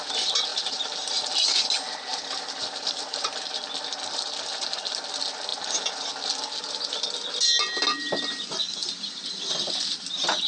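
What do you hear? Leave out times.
A metal spoon or ladle clinking and scraping irregularly against a cooking pot as food is stirred, over a steady sizzle.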